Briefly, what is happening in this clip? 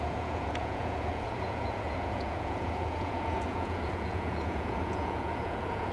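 Pair of class 6400/6500 diesel-electric shunting locomotives running light engine as they move away.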